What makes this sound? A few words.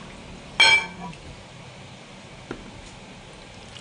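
pouring batter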